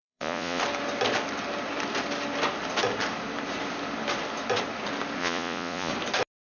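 Robotic packing machinery handling pork scratchings: a steady machine hum under irregular crunching and sharp clattering clicks. It starts and cuts off abruptly.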